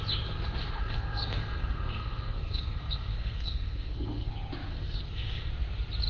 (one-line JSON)
{"title": "全德國小, Hsiao Liouciou Island - Birds singing", "date": "2014-11-02 07:26:00", "description": "Birds singing, Crowing sound", "latitude": "22.35", "longitude": "120.37", "altitude": "38", "timezone": "Asia/Taipei"}